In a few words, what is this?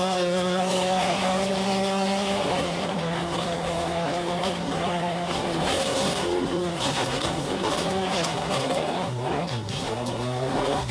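race car engine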